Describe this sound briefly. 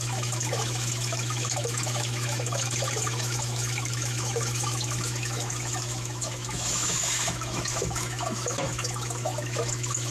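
Water running and trickling through an aquarium's hang-on-back overflow box as it refills and its U-tube siphons start again after the pump's power is restored, over a steady low hum. The overflow is still catching up but working after the power cut.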